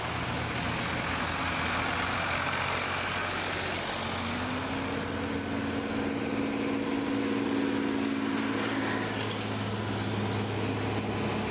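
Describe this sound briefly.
Vintage tractor engines running as a line of old tractors, a blue Fordson and a grey Ferguson among them, drives past one after another.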